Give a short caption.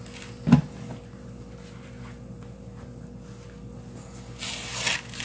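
Phone handling noise over a low steady hum.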